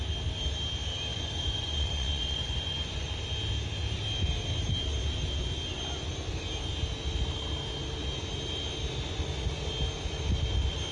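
Jet airplane passing high overhead: a steady, low distant rumble.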